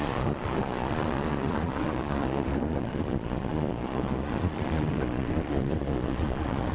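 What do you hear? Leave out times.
Steady wind rumbling on the microphone, mixed with the noise of road traffic.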